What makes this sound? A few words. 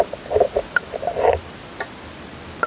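camera housing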